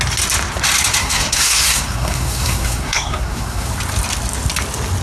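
Metal chain-link gate rattling and clicking as it is handled, with rustling steps on dry leaves and mulch; a sharp single click about three seconds in.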